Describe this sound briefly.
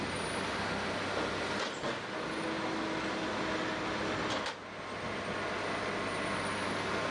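Heavy diesel construction machinery running steadily: a bored-pile drilling rig and a concrete truck mixer working side by side. The level dips briefly a few times.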